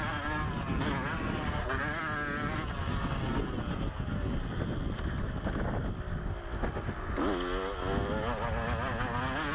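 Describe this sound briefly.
KTM 125 SX single-cylinder two-stroke dirt bike engine revving hard under load, its pitch climbing and dropping over and over as it is ridden on a motocross track.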